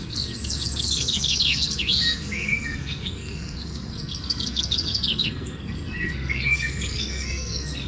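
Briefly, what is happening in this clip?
Birds singing.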